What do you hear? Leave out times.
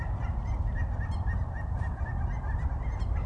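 A large flock of cackling geese calling.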